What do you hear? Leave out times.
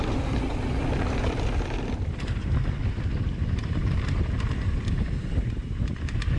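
Mountain bike descending a dirt downhill trail: wind buffeting the camera's microphone over a steady rumble of knobby tyres on dirt, with frequent clatter and knocks from the bike's chain and parts over bumps.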